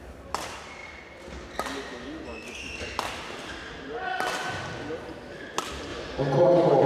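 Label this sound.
badminton racket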